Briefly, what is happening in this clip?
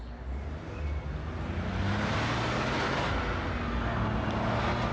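Outdoor street ambience in cut segments.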